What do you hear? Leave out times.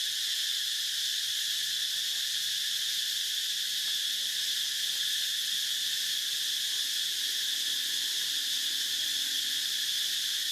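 Steady, shrill drone of a dense insect chorus, even and unbroken.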